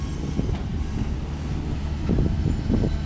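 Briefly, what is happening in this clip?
Freight train's refrigerated boxcars rolling past: a steady low rumble and drone of wheels on rail.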